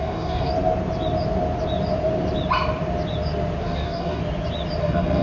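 Outdoor birds chirping: a short two-note chirp repeats steadily about two to three times a second over a steady low hum. A single short, sharp rising call cuts in about halfway through and is the loudest sound.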